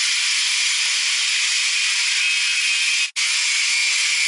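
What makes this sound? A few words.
hiss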